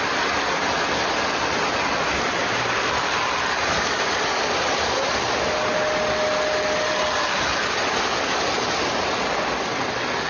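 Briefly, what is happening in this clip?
Model electric train running around its track, a steady whirring rumble of motor and wheels on the rails.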